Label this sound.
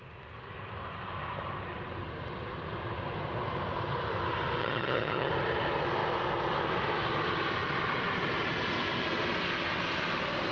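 jet airliner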